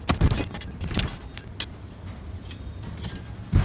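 Small steel pry bar clinking and knocking against a mower engine's clutch as it is levered again and again, trying to shift a clutch seized on the engine shaft. The clinks and knocks come irregularly, about half a dozen of them.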